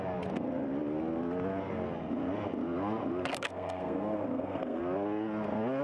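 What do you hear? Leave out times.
2015 KTM 200 XC-W two-stroke engine revving hard.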